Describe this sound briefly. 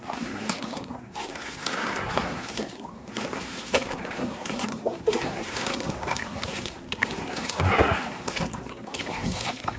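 Kayak paddle strokes in calm water: the blades dipping and pulling, with water splashing and trickling off the paddle.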